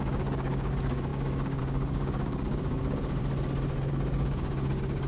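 Helicopter engine and main rotor heard inside the cabin, running steadily as a loud, unchanging low hum.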